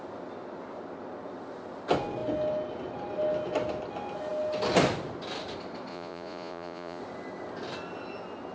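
Commuter train door-closing chime, a two-note tone repeated several times over about three seconds, ending in a loud thump as the sliding doors shut. Door closing while the train stands at a station before departure.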